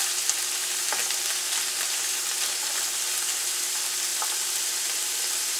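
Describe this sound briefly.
Sliced mushrooms sizzling in hot cooking oil in a nonstick frying pan.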